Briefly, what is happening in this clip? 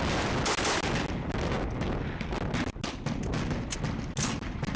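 AR-15 rifle fired again and again in quick pairs of shots, a double-tap drill.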